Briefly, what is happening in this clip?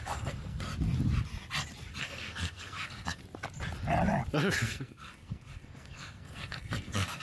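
A Doberman and a smaller tan dog playing rough on grass: quick scuffles and footfalls.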